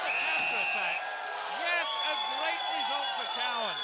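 Crowd cheering and shouting, with a man roaring in celebration. Two steady high-pitched tones cut through: a short one about half a second in and a longer one through the second half.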